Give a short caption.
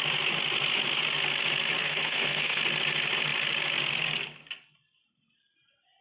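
Gulzar sewing machine running at a steady speed, stitching along a folded fabric strip.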